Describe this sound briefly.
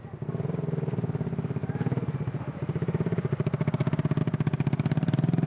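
Motorcycle engine running close by with a fast, even pulsing.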